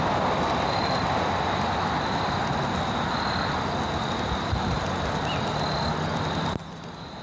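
Outdoor ambience of insects trilling steadily on one high note that swells every two to three seconds, over a distant vehicle noise that slowly fades. About seven seconds in, the background noise drops off abruptly with a click, and a second click follows a second later.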